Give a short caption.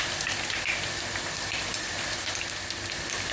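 Zucchini and pasta fritters shallow-frying in vegetable oil in a pan: a steady sizzle with frequent sharp crackles and pops of spattering oil.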